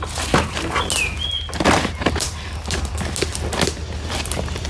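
Handling sounds of a boiled cow hide being spread out on banana leaves: irregular crinkling of the leaves with soft taps and slaps of the wet skin. A bird gives one short chirp a little over half a second in.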